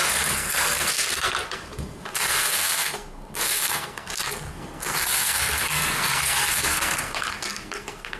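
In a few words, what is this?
RC car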